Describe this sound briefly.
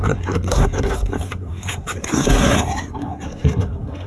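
Irregular knocks and scrapes of a weathered wooden chicken-coop door and boards being handled, with rubbing and rattling in between.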